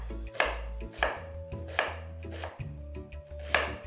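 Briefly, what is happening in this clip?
Kitchen knife chopping onion on a wooden cutting board.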